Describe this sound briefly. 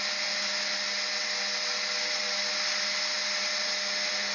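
Metabo KFM 15-10 F edge milling machine running under load, its cutter head milling a 7 mm chamfer along the edge of a metal plate. It makes a loud, steady motor whine over the continuous rasp of the cut.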